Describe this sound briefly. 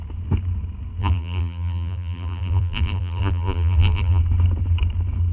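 Mountain bike riding fast down a rough dirt trail, heard from a camera riding along: a steady deep rumble of wind buffeting the microphone, with repeated sharp clatters and knocks as the bike rattles over rocks and bumps.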